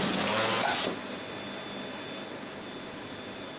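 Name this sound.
serger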